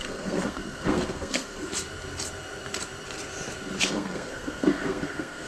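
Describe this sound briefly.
Knife slicing through deer hide and muscle to free a front leg.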